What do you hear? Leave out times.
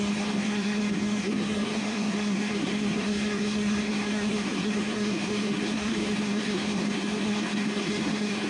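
Countertop electric blender running steadily, puréeing chopped onion, sweet pepper and ginger with water into a smooth sauce.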